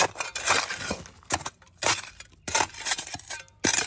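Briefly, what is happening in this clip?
A metal spade digging into soil and brick rubble at the foot of a brick wall.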